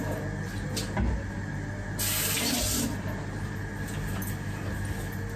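Kitchen sink tap running briefly, a short rush of water about one and a half seconds in, over a steady low hum, with a couple of light knocks about half a second in.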